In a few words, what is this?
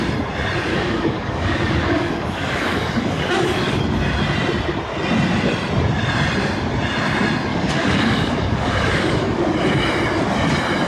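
freight train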